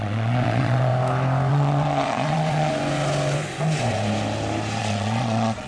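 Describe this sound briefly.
Dodge Ram 3500's Cummins inline-six turbodiesel at full throttle down the drag strip.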